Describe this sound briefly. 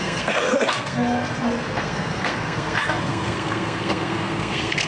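Diesel engines of farm machinery, a telehandler and a tractor, running steadily under load while pulling machines stuck in mud out of a field.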